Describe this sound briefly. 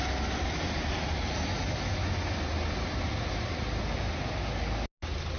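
Street traffic: cars and vans idling and passing on a wet road, a steady mix of engine rumble and tyre hiss.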